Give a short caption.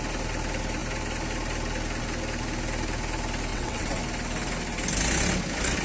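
JCB 3DX backhoe loader's diesel engine running steadily under hydraulic load as the backhoe arm lifts a heavy concrete pipe.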